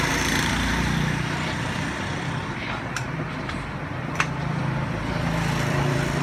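A motor vehicle engine running steadily amid street traffic noise, with a few sharp clicks about three to four and a half seconds in.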